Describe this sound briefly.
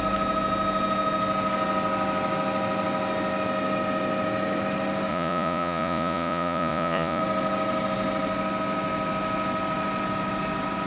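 Steady drone of a helicopter heard from inside its cabin, a constant mechanical hum with several unchanging whining tones over engine and rotor noise.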